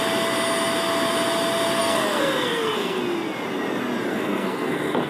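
Eureka Forbes Easy Clean Lite handheld vacuum cleaner running on suction through its hose, a steady motor whine over rushing air. About two seconds in it is switched off, and the whine falls in pitch as the motor spins down.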